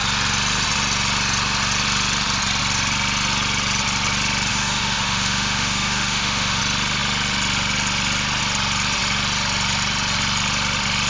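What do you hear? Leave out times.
Small engine of a motor hoe (walk-behind rotary tiller) running steadily as it tills garden soil.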